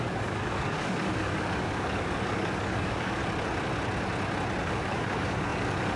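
Sightseeing boat's engine running steadily: a low, even hum under a constant rushing noise.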